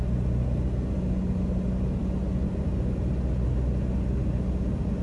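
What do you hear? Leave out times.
Light single-engine airplane's piston engine and propeller running steadily in flight, heard from inside the cockpit as a constant low, even drone.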